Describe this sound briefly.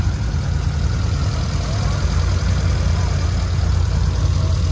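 Car engine running with a steady low rumble.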